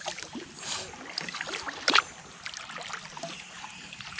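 Kayak paddle strokes in calm water: blades dipping and dripping, with louder splashes at the start and about two seconds in.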